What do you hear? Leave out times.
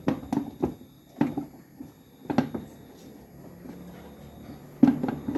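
Scattered clicks and knocks of small metal parts being handled as the spring-loaded magnetic thermostat is worked loose from the underside of a rice cooker's heating plate.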